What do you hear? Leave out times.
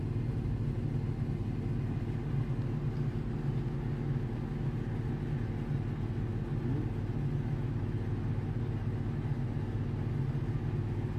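Steady, low machine hum running evenly throughout, with no breaks or sudden sounds.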